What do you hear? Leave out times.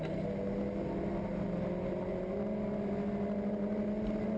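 Citroën Saxo's four-cylinder petrol engine with an aftermarket 4-branch exhaust manifold and Pipercross air filter, driven hard on a race circuit and heard from inside the cabin. The engine note holds high, steps between pitches, and several times drops sharply and climbs back.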